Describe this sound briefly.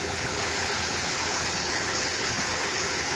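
Heavy diesel machinery running steadily at a constant speed, a continuous mechanical drone with a faint steady whine through it.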